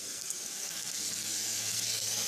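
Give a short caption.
An N-gauge model of the JR East E653 series 1100 train by Greenmax running on TOMIX plastic track. Its motor and wheels make a high rushing noise over a faint low hum.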